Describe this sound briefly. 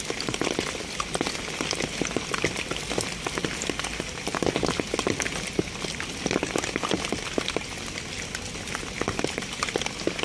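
Steady rain: a constant hiss with many sharp, separate drop impacts striking a surface.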